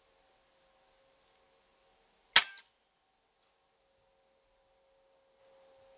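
A single shot from a .177 sub-12 ft-lb FX Dreamline Classic PCP air rifle: one sharp crack a little under two and a half seconds in, with a short ringing tail.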